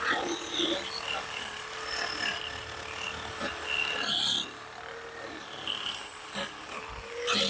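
Drill spinning a homemade emery-cloth sander on a threaded rod against carved wood: a steady motor whine with rough scratchy sanding, which eases off briefly about four seconds in.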